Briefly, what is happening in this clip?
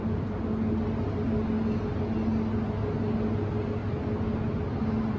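A standing Kintetsu 21000-series Urban Liner limited-express train, its equipment running with a steady mechanical hum.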